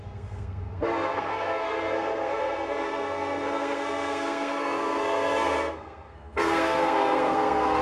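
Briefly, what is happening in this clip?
BNSF diesel locomotive's air horn sounding a series of long and short blasts that grow louder as the train approaches.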